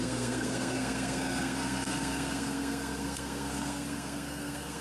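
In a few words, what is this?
vehicle engine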